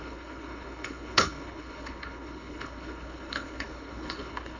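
Scattered small metallic clicks and ticks of a hex driver working the side screws on a Phrozen resin printer's build plate, loosening them. The sharpest click comes about a second in, over a steady background hum.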